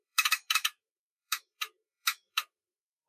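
Open-frame relays in a homebuilt T/R switch clicking on and off repeatedly as their control wire is grounded, about a dozen sharp clicks at uneven intervals, some in quick pairs. The clicks show that the relays are pulling in and the 12-volt supply feeding them works.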